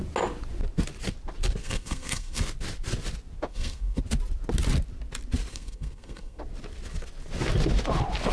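Plastic packaging crinkling and rustling against cardboard as parts are pulled out of a cardboard box, with many small clicks and a louder stretch of rustling near the end.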